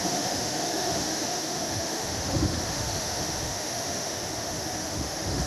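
Torrential rain pouring in a steady hiss during a severe thunderstorm, with strong wind gusts buffeting the microphone about halfway through and again near the end.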